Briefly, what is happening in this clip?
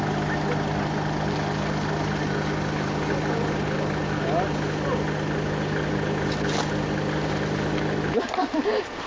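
A four-wheel-drive vehicle's engine idling with a steady hum.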